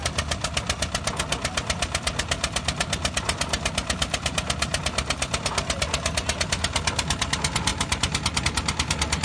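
Petter diesel engine chugging steadily at about eight beats a second while belt-driving a heavy wheat thresher. It labours under the load, running slow because the engine is worn out and too weak for the big thresher.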